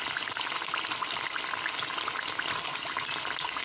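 Rice-flour pathiri frying in hot oil in a small steel saucepan: steady sizzling with many sharp crackles and pops.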